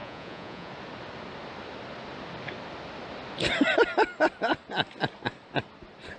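River water running steadily. About three and a half seconds in, a loud run of about a dozen short cries, each falling in pitch, comes in quick succession over some three seconds.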